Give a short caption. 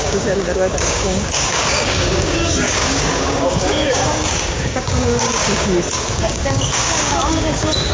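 Badminton rally in a sports hall: repeated sharp racket hits on the shuttlecock and players' footfalls on the court floor, over a constant murmur of voices from around the hall.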